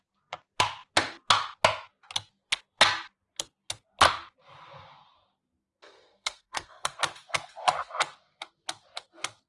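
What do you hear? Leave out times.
Small neodymium magnetic balls snapping onto one another in sharp, irregular clicks.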